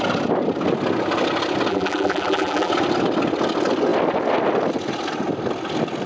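Class 33 diesel locomotive passing under power at the head of a passenger train, its Sulzer engine working steadily with the coaches rolling behind.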